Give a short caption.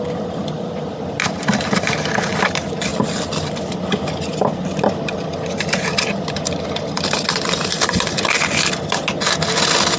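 Unboxing handling noise: cardboard box parts and a cardboard insert being lifted, slid and set down on a table, with scattered taps and clicks.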